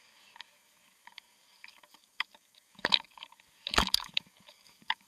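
Close crunching and knocking handling noise: scattered sharp clicks, then two loud bursts of crunching and knocking about two and a half and three and a half seconds in.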